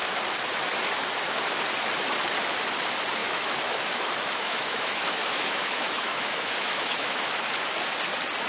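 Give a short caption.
Mountain stream's white water rushing over rocks.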